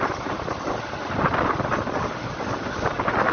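Wind noise on the microphone over the running noise of a moving Mumbai suburban electric local train, heard from its open doorway. The rush swells and eases unevenly.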